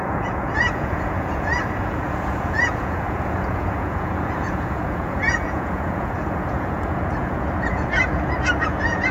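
A large flock of geese calling high overhead: short, faint honks about once a second at first, then a quicker run of calls near the end, over steady background noise.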